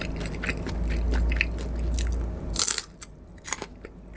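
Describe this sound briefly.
Crunching bites and chewing of a raw green chili pepper close to the microphone, a dense run of crisp crackles.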